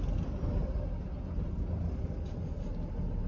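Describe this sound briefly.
Diesel truck engine running and tyre and road rumble, heard inside the cab while the truck drives slowly through a junction; a steady low rumble throughout.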